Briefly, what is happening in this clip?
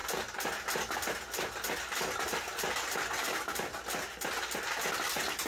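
Purely mechanical pachinko machine in play: steel balls shot by the hand lever clatter down through the pins and into the tray in a continuous metallic rattle.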